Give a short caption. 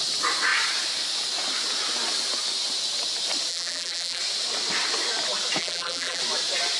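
Steady high-pitched hiss of a forest insect chorus.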